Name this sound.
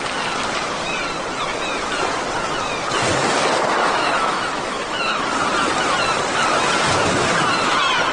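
sea waves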